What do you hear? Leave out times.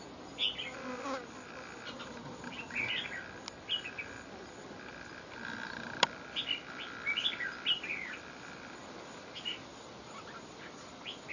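Red-whiskered bulbuls giving short, scattered chirping calls, over a faint steady insect buzz.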